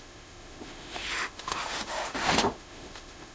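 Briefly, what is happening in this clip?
Large paintings on stiff board being leafed through in a rack, rustling and scraping against each other as they are pulled forward.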